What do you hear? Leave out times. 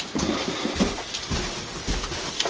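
Footsteps going down a flight of wooden stairs.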